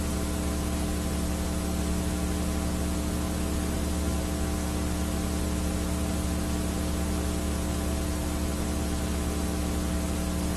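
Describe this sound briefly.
Steady mains hum over a layer of hiss, with nothing else standing out.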